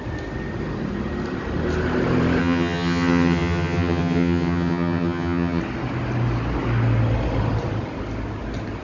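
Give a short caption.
Street traffic: cars and motor scooters passing one after another, each swelling up and fading away over an engine rumble.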